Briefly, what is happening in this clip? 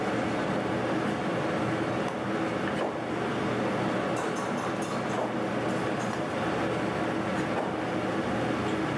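Steady roar of a commercial kitchen's exhaust hood fan running over the gas range, with occasional clinks of pans and utensils.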